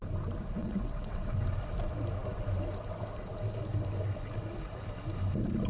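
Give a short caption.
A scuba diver's regulator breathing, heard underwater.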